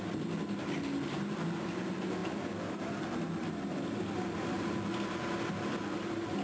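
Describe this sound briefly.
Large 35-cubic-yard mining shovel's drive machinery running under load as the dipper works into the bank: a steady drone whose tones change in steps.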